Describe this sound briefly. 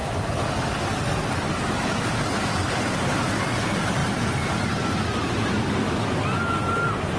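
Small family roller coaster train running along its steel track in a steady rumble, with a few short shouts from the riders now and then.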